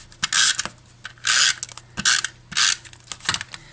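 Stampin' Up! Snail adhesive tape runner drawn across the back of a piece of paper in four short scraping strokes, laying down adhesive.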